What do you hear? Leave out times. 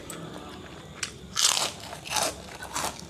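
A person eating chicken noodles and meatballs: chewing, with a fork and spoon clicking and scraping on a ceramic plate in scattered short strokes.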